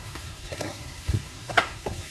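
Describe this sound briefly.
Wooden spatula stirring and tapping in a nonstick frying pan, with sharp clicks from the strokes, while scrambled egg with garlic and onion sizzles.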